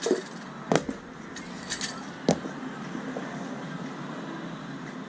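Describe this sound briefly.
Metal barbell clips and weight plates being handled: a series of sharp metal clinks and knocks.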